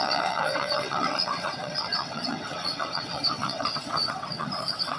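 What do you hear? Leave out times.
Crawler dozer working.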